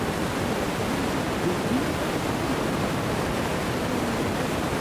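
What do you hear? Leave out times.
Steady, even hiss that holds level throughout, with no fireworks bursts or bangs.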